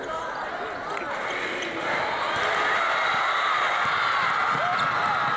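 Indoor basketball game: a crowd's voices filling a large arena, with a basketball bouncing on the court. The crowd grows louder about two seconds in.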